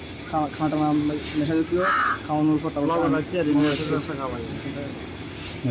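A man speaking in short phrases, with a brief harsh burst of noise about two seconds in.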